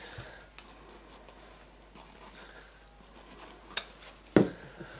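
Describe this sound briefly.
Plywood pieces being handled and set against a workbench.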